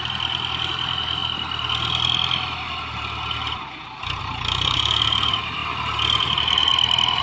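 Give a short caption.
Ford 6610 tractor's four-cylinder diesel engine running steadily under load as it pulls a disc harrow across rough ground, with a high whine wavering above the engine note.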